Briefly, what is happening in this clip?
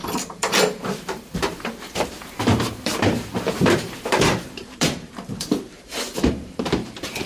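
Low steady room hum.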